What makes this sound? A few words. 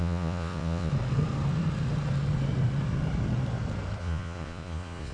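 motorcycle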